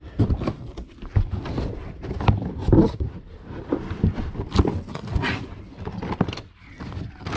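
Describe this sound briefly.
Stored items being rummaged through and handled.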